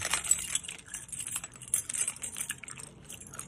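Metal keychain with dangling charms jangling and clinking as it is handled, in scattered light clicks.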